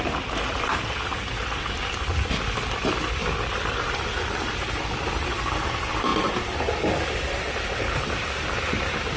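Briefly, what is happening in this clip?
Mutton leg frying in hot oil and onions in a steel pot: a steady sizzling hiss with small pops.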